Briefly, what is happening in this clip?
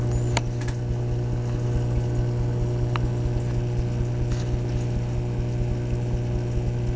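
Aquarium pump noise: an Aqueon QuietFlow 10 hang-on-back filter and a powerhead running, giving a steady low hum over water bubbling and trickling. A few sharp clicks are scattered through it.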